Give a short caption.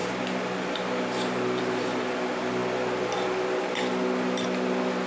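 Scattered light clinks of a utensil against a plate and bowl while eating noodles and rice, over a steady low hum.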